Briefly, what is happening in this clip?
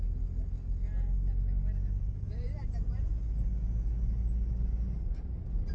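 Steady low rumble of a bus's engine and running gear, heard from inside the passenger cabin, with people's voices over it.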